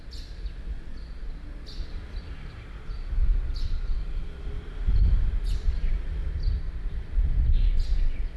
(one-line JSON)
{"title": "勝安宮, 五結鄉錦眾村 - In the temple plaza", "date": "2014-07-29 11:30:00", "description": "In the temple plaza, Traffic Sound, Hot weather, Birds", "latitude": "24.70", "longitude": "121.82", "altitude": "5", "timezone": "Asia/Taipei"}